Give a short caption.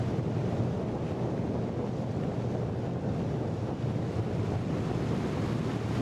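Wind buffeting the microphone and water rushing past, over the low steady hum of a motor launch's engine following the race.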